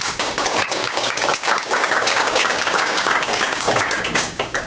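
A small audience applauding: a dense patter of hand claps that starts all at once and thins out to a few last separate claps near the end.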